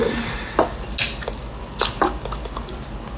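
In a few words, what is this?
clicks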